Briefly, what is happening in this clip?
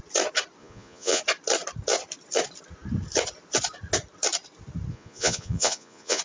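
Kitchen knife chopping spring onions on a plastic chopping board.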